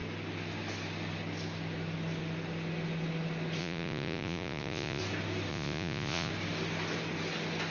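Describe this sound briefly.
Rustles and light knocks of packaged goods being handled and set onto metal shop shelves.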